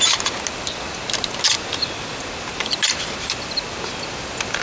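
A scattering of short metallic clicks and clacks from a Mossberg Maverick 88 12-gauge pump-action shotgun being handled, the sharpest about three seconds in.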